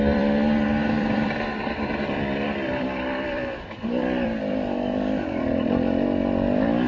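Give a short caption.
Husqvarna TE300i two-stroke enduro motorcycle engine revving up and down under throttle on a dirt trail.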